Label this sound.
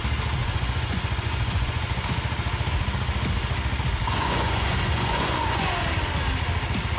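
scooter engine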